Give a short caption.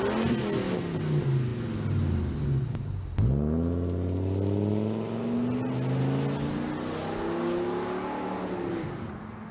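Ford Econoline van's V10 engine accelerating as the van pulls away.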